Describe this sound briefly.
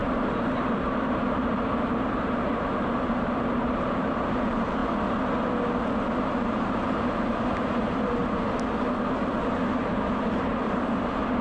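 Sapporo subway Tozai Line train running through its tunnel on rubber tyres: a loud, steady rolling noise with a constant low hum.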